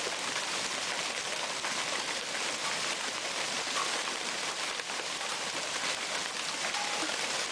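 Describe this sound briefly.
Hailstorm: hailstones and heavy rain pelting down steadily on the ground, deck and roof.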